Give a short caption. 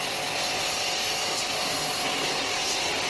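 High-pressure washer running, its motor going under the hiss of the water jet blasting the fins of an air-conditioner coil.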